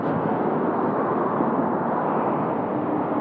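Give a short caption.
Steady road-traffic noise of cars passing through an intersection, with the engine of a stopped car close by.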